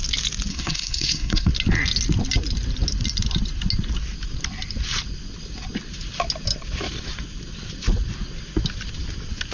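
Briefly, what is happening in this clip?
Cooking oil going into a hot kadai: liquid pouring and dripping, with scattered light crackles and clicks.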